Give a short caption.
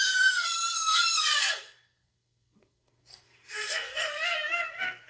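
A toddler's high-pitched squealing laughter.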